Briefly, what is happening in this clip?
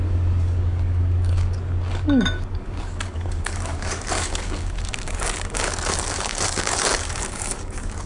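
Chewing a mouthful of crisp lettuce salad close to the microphone.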